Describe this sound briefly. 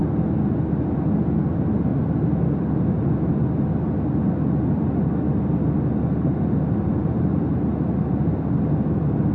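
Steady aircraft engine drone: an even, unchanging rumble with no breaks or shifts in pitch.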